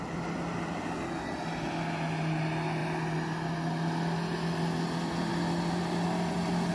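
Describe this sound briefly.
Mahindra Thar 4x4's engine running at high revs as its wheels churn through a wet, muddy field.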